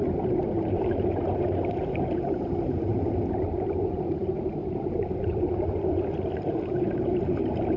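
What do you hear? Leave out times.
Muffled, steady underwater rumble picked up through a sealed camera housing during a scuba reef walk.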